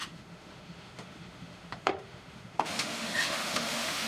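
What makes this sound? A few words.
grater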